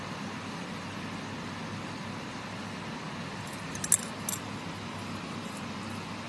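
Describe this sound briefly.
Stainless steel watch and link bracelet clinking lightly against a glass bowl.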